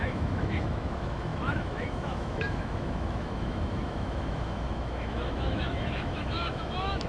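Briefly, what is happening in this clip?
Constant low rumble of wind on the microphone.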